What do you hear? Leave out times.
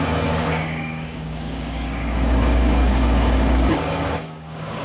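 CNC milling machine cutting a block of gummy aluminium with an end mill, under a steady hiss of compressed air blowing the chips clear of the cut.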